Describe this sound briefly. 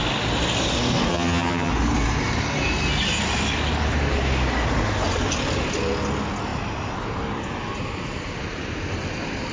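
Road traffic: cars driving past close by one after another, engine and tyre noise swelling and fading as each goes by.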